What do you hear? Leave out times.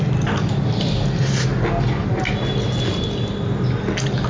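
Wet mouth sounds of eating rice and curry by hand.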